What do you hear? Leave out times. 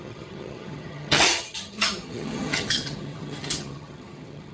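Air pistol being worked and fired.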